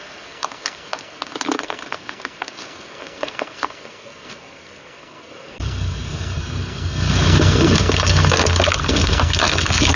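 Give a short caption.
A car tyre slowly rolling over and crushing a run of objects on asphalt: a soda-filled balloon bursting and splashing, a painted egg shell cracking, and aluminium foil trays crinkling flat.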